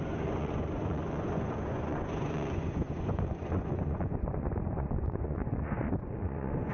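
Go-kart engine running at racing speed, heard from on board, with heavy wind buffeting on the microphone.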